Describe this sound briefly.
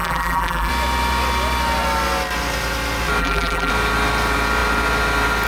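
A fire engine's engine and pump running with a steady drone while feeding the hose line.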